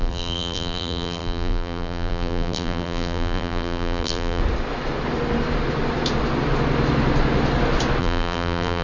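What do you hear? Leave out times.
Subway continuous welded rail work train on the move.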